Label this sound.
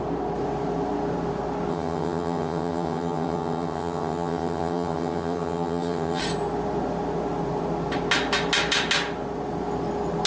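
slag chipping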